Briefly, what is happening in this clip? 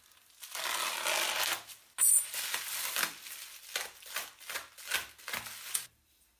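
Steel linear guide rails, bearing carriages and stepper motors being handled and set down on a plywood board: a string of metallic clinks and knocks, with a few stretches of rubbing and rustling as parts and taped parcels are moved.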